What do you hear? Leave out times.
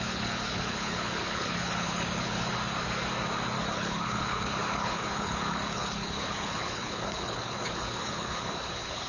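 Steady outdoor background noise: a low, distant engine-like drone and a thin, steady insect tone.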